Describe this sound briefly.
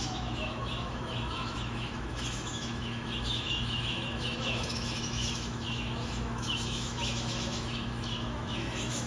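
A flock of budgerigars chattering and chirping continuously, over a steady low hum.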